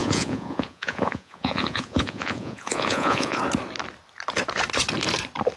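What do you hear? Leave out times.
Strawberry milk being sipped through a straw from a small plastic bottle, in a series of short drinking bursts with swallows and wet mouth clicks between them.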